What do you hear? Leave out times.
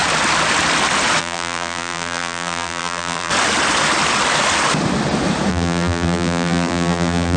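Water pouring over a small weir on a shallow stream.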